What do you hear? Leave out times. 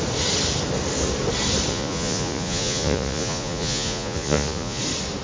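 Narrow-gauge steam locomotive No. 7, a Kerr Stuart 'Tattoo'-class 0-4-2 saddle tank, chuffing as it pulls a passenger train away.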